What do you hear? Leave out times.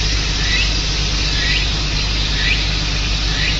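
Insects calling.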